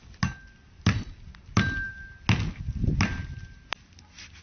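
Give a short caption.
Scraping of a singed beef head's scorched hide.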